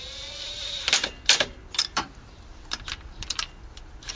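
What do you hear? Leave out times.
Hand tools working on a GAZ-66 truck's V8 engine during a spark-plug change: many sharp metallic clicks and clinks.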